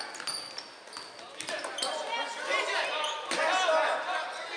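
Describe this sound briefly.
A basketball being dribbled and bounced on a hardwood gym floor during play, with players and spectators shouting, echoing in a large gym.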